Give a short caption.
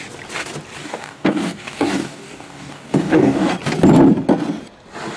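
Wooden panels of a homemade plywood folding boat knocking and thumping as it is unfolded and handled, several sharp knocks and heavier thumps.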